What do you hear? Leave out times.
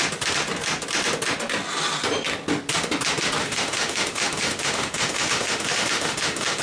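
Keys and typebars of a 1960 Smith-Corona Galaxie manual portable typewriter clacking in rapid, steady typing.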